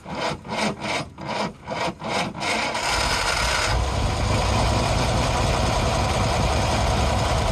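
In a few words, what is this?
truck engine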